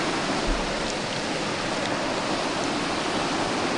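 Creek water rushing steadily over a low ledge, an even hiss of falling water. A brief low thump comes just under a second in.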